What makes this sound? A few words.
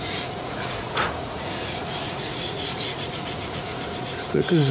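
file on metal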